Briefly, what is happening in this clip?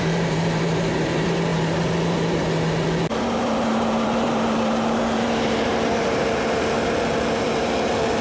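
Seaplane's propeller engine droning loudly and steadily.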